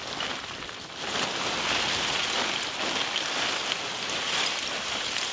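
Lumps of charcoal poured from sacks onto a charcoal pile: a dense, rattling clatter that starts suddenly and gets louder about a second in.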